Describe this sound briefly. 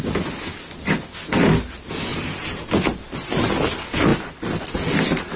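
Bedding rustling and swishing as a quilt is pulled and smoothed over a bed, in irregular bursts.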